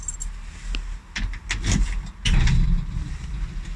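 Scattered light clicks, rattles and a few soft knocks from handling inside a small car's cabin, with the engine off.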